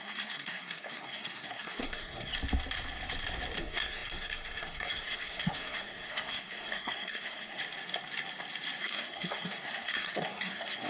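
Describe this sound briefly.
Underwater ambience picked up by a diver's camera housing: faint, constant crackling and clicking, with low rumbles of water moving around the housing as the diver swims.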